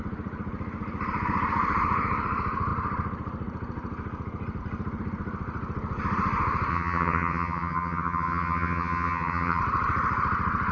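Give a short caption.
Motorcycle engine heard from the rider's seat in traffic.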